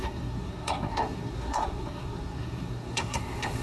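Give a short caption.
A metal wrench clinking on the oil pan drain plug of a Ford 351 (5.8 L) V8 as it is fitted and worked: about a dozen sharp, irregular metal clicks.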